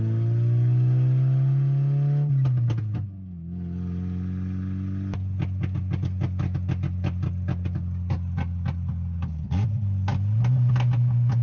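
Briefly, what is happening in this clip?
Car engine pulling under acceleration.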